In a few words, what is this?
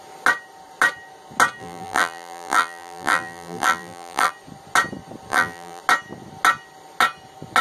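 hammer on anvil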